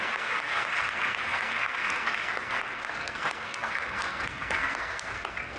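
Audience applauding, thinning out to scattered individual claps near the end.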